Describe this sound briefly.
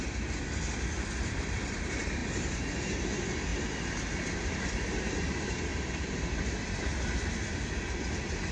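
Freight train of tank cars rolling slowly past: a steady low rumble of steel wheels on the rails.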